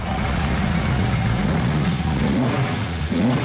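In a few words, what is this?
motorcycle engine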